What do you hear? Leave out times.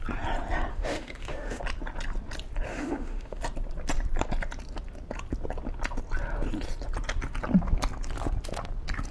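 Close-miked biting and wet chewing as braised pig's trotters are eaten, with many small clicks and smacks of the lips and soft skin.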